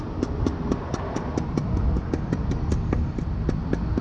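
Small hatchet chipping into a wooden log being hand-carved, light quick knocks at about four or five a second, over a steady low traffic rumble.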